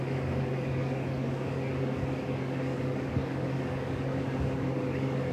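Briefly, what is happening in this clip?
A steady mechanical hum at one constant low pitch, with a light hiss over it.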